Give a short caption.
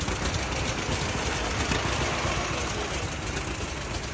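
A heavy engine running steadily nearby, a loud low rumble.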